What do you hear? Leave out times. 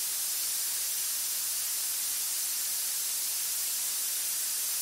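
Korean launch vehicle's 7-tonne-class liquid-oxygen/kerosene third-stage rocket engine in a steady-state hot-fire burn: a loud, unbroken rushing hiss, strongest in the high range, with no change in pitch or level.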